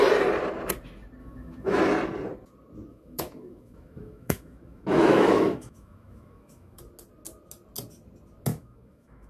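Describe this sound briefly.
Small neodymium magnetic balls handled in sheets.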